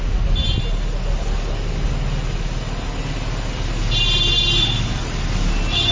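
A steady low rumble in the background, with three short high-pitched squeaks or calls: one about half a second in, a longer one about three and a half seconds in, and one near the end.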